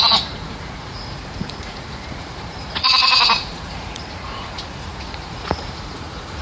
Soundscapes > Nature
Two twins sheepskies
twins, sad, sheep, blues, two